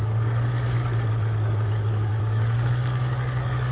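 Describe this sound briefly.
Snowmobile engine running steadily as it tows inner tubes through snow. Its pitch drops and rises again a few times as the throttle eases and opens.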